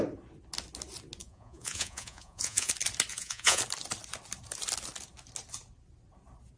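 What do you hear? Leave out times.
Packaging handled by hand.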